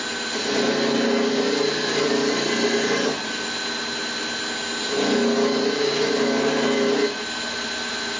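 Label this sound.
belt grinder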